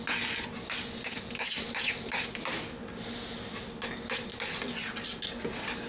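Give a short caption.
Metal utensil scraping and clicking against a stainless steel skillet while stirring a thick white sauce. Scattered taps.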